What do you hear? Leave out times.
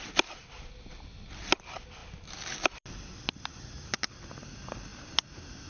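Kitchen knife slicing through raw onions onto a wooden cutting board.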